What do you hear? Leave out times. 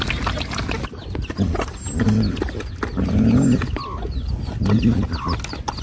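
Several dogs lapping and chewing food from a metal bowl.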